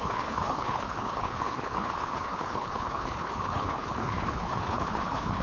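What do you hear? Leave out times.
Heavy rain pouring steadily onto pavement and a wet city road, with the low rumble of cars passing on the wet road now and then.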